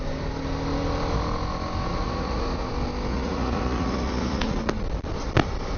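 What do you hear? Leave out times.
BMW G 310 GS's single-cylinder engine pulling through a gear over wind rush.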